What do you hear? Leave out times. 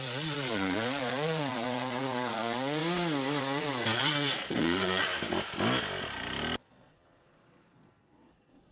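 Off-road enduro motorcycle engines revving hard on a steep climb, the pitch rising and falling over and over with the throttle.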